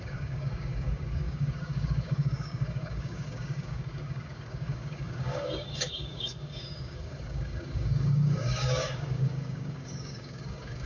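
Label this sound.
wire handling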